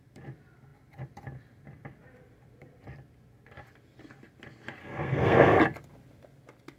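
Slime being stirred and squished in a plastic cup, with small sticky clicks and squelches. About five seconds in comes a louder scraping noise, about a second long, as the plastic cup is gripped and taken off the table.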